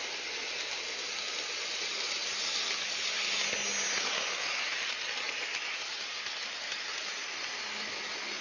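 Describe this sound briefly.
H0 model train running on floor-laid track, a steady whirring hiss of the motor and wheels on the rails.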